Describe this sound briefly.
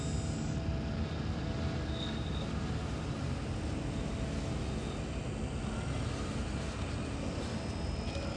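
Steady, dense rumbling noise with faint high held tones over it, unchanging in level.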